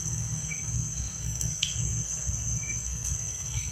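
Insects trilling in a steady high-pitched drone, with a low rumble underneath and a few faint short chirps.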